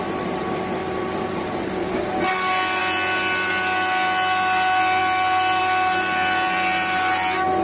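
Wood thickness planer running and cutting a board fed through it, a steady whine over the noise of the cutter head. Its sound changes character about two and a half seconds in and again near the end.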